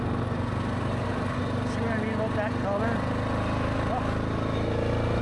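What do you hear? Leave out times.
Yamaha Grizzly ATV engine running steadily under way on a paved road.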